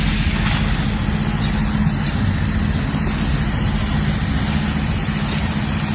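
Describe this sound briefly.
Hand pressure sprayer misting water onto seedlings.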